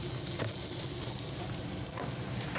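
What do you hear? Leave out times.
Red deer fillet pieces searing on the hot grate of a Weber Traveler gas grill, a steady sizzle.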